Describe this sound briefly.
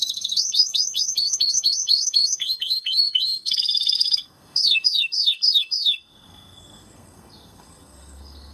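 Yellow domestic canary singing.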